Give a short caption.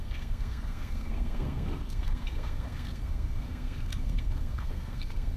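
Kayak paddle strokes: the blades dipping into calm lake water and dripping, with small splashes and knocks against a steady low rumble.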